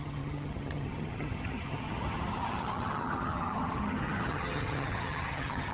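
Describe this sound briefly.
Road traffic going by in a steady rumble, with passing vehicles swelling and fading.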